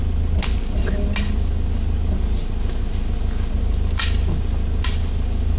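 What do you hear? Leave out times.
An open safari vehicle grinding slowly through dense bush: a steady low engine rumble under repeated sharp cracks and scrapes of branches snapping against the vehicle.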